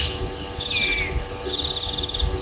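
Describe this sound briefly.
Steady, high, fast-pulsing insect chorus.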